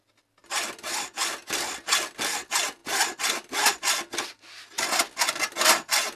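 Hacksaw cutting a thin metal piece: quick back-and-forth strokes, about three a second, starting under half a second in, with a brief pause about halfway.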